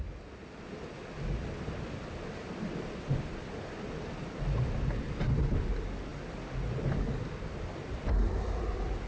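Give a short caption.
Heavy low rumble of an off-road vehicle crawling over a rocky trail, with buffeting on the microphone.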